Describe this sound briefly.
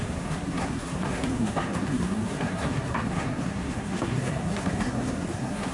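Passenger train running past on rails.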